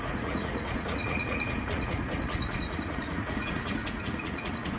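Single-cylinder diesel engine of a two-wheel walking tractor running steadily at idle, its firing strokes a fast, even knocking.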